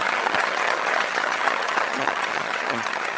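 Audience applauding: many hands clapping steadily, tapering off a little near the end.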